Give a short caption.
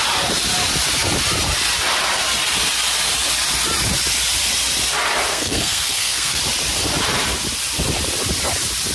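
1922-built JNR 8620-class steam locomotive No. 58654 standing at the platform, hissing steadily.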